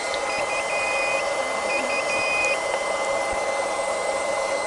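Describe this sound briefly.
Steady running of the smoker's smoke-generator blower.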